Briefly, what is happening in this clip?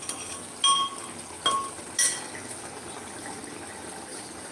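A steel spoon striking a metal cooking pot as food is stirred.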